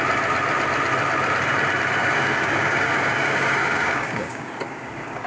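Butterfly JHQ3010 electric sewing machine running at steady speed, sewing a long straight stitch (setting C). It stops suddenly about four seconds in, followed by a few faint clicks.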